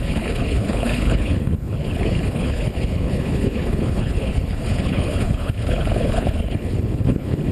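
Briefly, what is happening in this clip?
Motorcycle engine running steadily while riding along a dirt track, with wind rumble on the microphone.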